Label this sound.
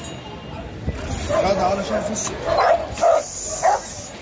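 dog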